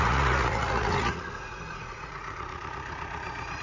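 Tractor diesel engine running loud and steady under load. About a second in it drops suddenly to a quieter, evenly pulsing run.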